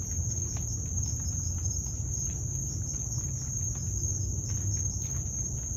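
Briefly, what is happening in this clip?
A chorus of crickets: a steady, unbroken high-pitched trill, with a low rumble underneath.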